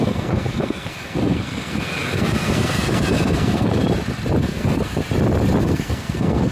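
Road traffic noise from passing cars, with heavy wind rumble buffeting the microphone as it moves along the road.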